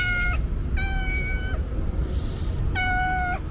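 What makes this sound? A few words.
cat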